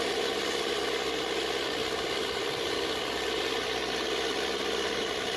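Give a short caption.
Mahindra backhoe loader's diesel engine running steadily under load as it pushes sand with its front bucket.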